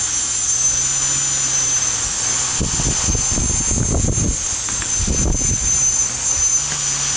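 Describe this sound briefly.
Homemade quadcopter's brushless motors and propellers running with a steady high whine and low rumbling gusts, starting suddenly at the outset.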